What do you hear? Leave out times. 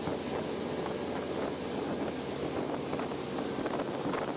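Motorboat engine running steadily as the boat gets under way.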